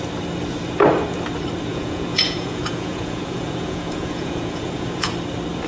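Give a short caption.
Glass and kitchenware clinking.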